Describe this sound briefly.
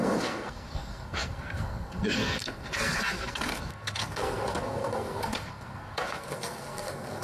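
Skateboard wheels rolling on concrete, with sharp clacks of boards popping and landing and a few louder hard impacts.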